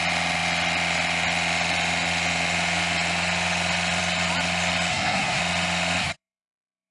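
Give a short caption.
48 hp Yanmar diesel engine of a tracked post-driver machine running at a steady, unchanging speed while the machine tracks across grass on its hydraulic drive. The sound starts and cuts off abruptly.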